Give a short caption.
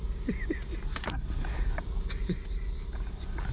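Car engine running at a steady low hum, heard inside the cabin, with a few sharp clicks.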